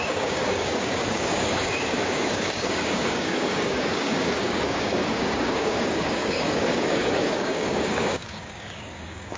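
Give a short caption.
Freight cars of a passing Norfolk Southern freight train rolling by close up: a steady loud rumble and rattle of steel wheels on rail, with occasional brief high wheel squeals.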